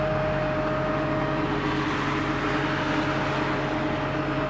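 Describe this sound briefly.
Cat M315D wheeled excavator's diesel engine running steadily, heard from inside the cab, with a steady high whine over the engine note.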